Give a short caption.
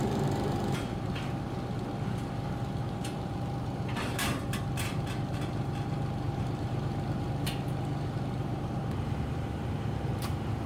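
Steady low drone of a running machine, with scattered sharp clicks and scrapes of a metal rake dragging through a pile of wood chips and bark.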